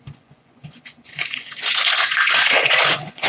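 A trading-card pack wrapper being torn open and crinkled: a dense rustle lasting about two seconds, then a few short crackles.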